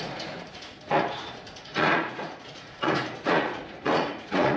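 Steel pallet forks being shifted by hand along a skid steer fork carriage: about five metal clunks and knocks, each ringing out briefly.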